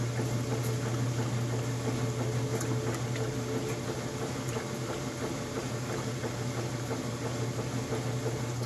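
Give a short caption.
Old top-load washing machine agitating during an empty rinse cycle. A steady motor hum runs under water sloshing and churning in the tub.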